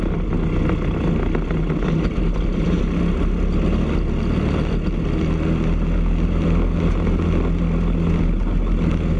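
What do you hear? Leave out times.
Briggs & Stratton LO206 single-cylinder four-stroke kart engine running hard under racing load, heard from the kart itself.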